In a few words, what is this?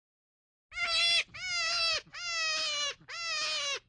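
animal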